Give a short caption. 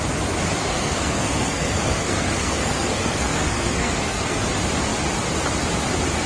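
White water rushing over the rocks of a forest stream's rapids and cascade: a steady, unbroken rush.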